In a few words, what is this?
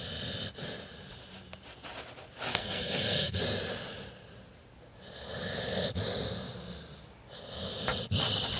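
dog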